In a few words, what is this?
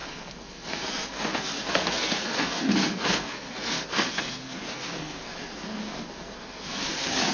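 coverall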